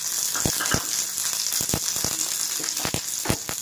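Curry leaves and green chilli pieces sizzling in hot oil in a kadai: a steady hiss broken by sharp pops of spattering oil every second or so.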